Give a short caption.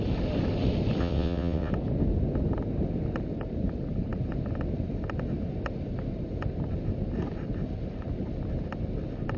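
ATV driving through deep snow, its engine and the churning snow heard as a muffled, low, steady rumble, with a few sharp knocks.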